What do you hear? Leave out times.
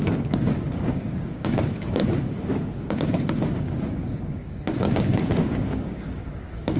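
Aerial firework shells bursting: a continuous run of bangs and rapid crackling.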